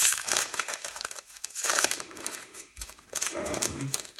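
Foil wrapper of a hockey card pack being torn open and crumpled in the hands: a run of sharp crinkles and rips, with a short lull about one and a half seconds in.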